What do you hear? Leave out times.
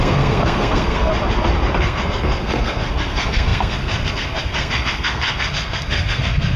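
Cumbres & Toltec narrow-gauge train rolling along the rails, its wheels clicking over the rail joints in a regular clickety-clack over a steady rumble that slowly fades.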